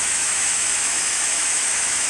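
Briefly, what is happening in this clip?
Water spilling steadily over a series of low concrete weirs in a small river: a continuous rushing.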